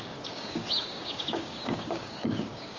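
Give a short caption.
Small birds chirping and singing.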